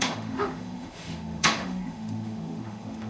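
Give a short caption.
Several sharp knocks and clicks of a door being handled.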